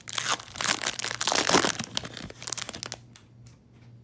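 Wrapper of a Topps baseball card pack being torn open and crinkled, the crackling stopping about three seconds in.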